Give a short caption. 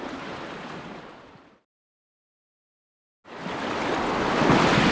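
Steady rush of flowing river water.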